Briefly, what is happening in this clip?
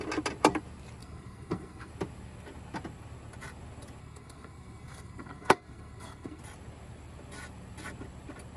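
Hand work on the Tesla Model S door-handle parts inside the open door: several sharp clicks and knocks of parts and tools, with rubbing and scraping.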